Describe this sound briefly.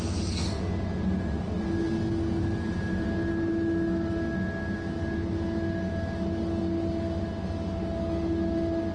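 Steady drone of a harbour crane's engine and hydraulics working a clamshell grab over a ship's hold, with a low hum throughout.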